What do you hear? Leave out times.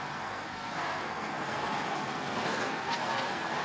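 A lorry's engine and tyres.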